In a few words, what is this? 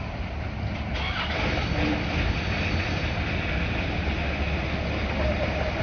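train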